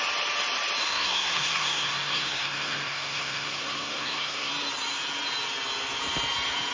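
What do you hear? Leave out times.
Milwaukee angle grinder with an abrasive cutoff wheel cutting through steel angle iron: a loud, steady whine with the rasp of the wheel in the metal.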